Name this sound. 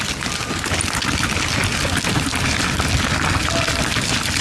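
footsteps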